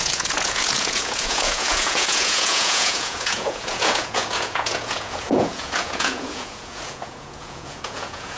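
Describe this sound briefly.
Plastic shopping bags and cellophane rustling and crinkling as groceries are unpacked onto a kitchen counter.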